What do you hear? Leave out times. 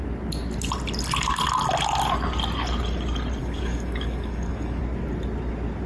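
Tea poured into a ribbed glass tumbler.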